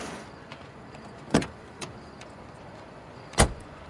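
A car's engine cuts off, then a car door shuts twice, about two seconds apart, the second shut the louder, with a lighter click in between.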